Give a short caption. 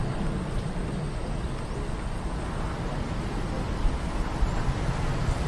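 Steady outdoor background noise.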